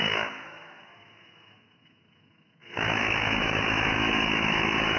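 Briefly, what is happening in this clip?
Tesla coil firing, its arcs crackling in a loud, steady buzz as they strike out into the air and onto a nearby target.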